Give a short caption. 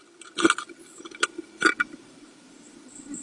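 Eurasian blue tit's claws scratching and scrabbling on the wooden nest-box wall as it comes in with moss.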